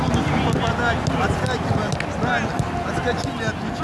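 Footballs being kicked back and forth in a passing drill: a string of sharp thuds, roughly one every half second, with players' voices calling in the background.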